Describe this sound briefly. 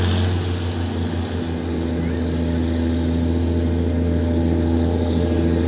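Large diesel engine of a Challenger TerraGator TG 8333 self-propelled slurry injector running steadily under load as it works the field.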